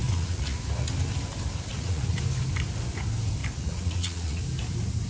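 A person eating and chewing, with scattered short crisp clicks and crunches from the bites, over a steady low hum.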